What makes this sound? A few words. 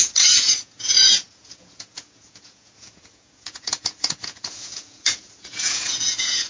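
spoon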